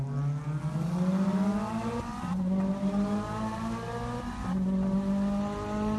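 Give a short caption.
Turbocharged car engines at full throttle, climbing in pitch through the gears and dropping back at each upshift. The first run is a Mitsubishi Lancer Evolution heard from inside the cabin.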